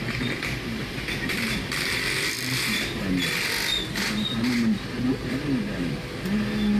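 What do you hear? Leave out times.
Car driving slowly along a rough paved village road, heard from inside the cabin: steady engine and tyre noise.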